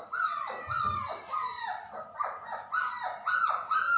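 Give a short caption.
Young puppies, about a month old, whining and crying without pause.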